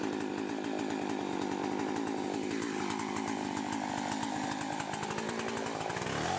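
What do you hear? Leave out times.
Chainsaw cutting up the branches of a felled tree. It runs at high revs for most of the time and drops toward idle and revs back up a few times.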